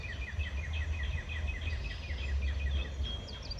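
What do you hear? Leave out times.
Several wild birds singing and calling in a marsh, with strings of quick, repeated chirps and trills, over a steady low rumble.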